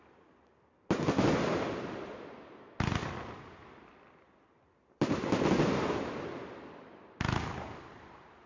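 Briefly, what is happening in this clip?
Pyroland Alpha Edison 30 mm fan cake firing shot after shot.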